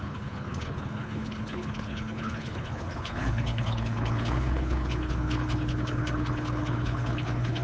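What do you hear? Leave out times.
Renault farm tractor's diesel engine running, heard from inside the cab.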